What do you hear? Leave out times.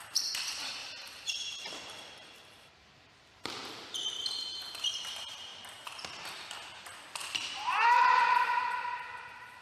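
Table tennis rallies: the plastic ball clicks sharply off bats and table, each hit leaving a short high ring, in two runs of strokes with a brief pause between.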